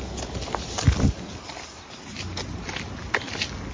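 Footsteps on a concrete sidewalk, with a brief low thump about a second in.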